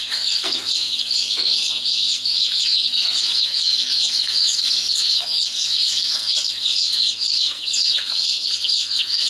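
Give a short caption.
A crowd of newly hatched chicks peeping continuously, many short, high chirps that slide downward and overlap one another.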